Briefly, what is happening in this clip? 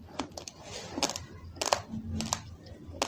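Uncooked basmati rice grains being chewed: a long run of sharp, irregular crunches.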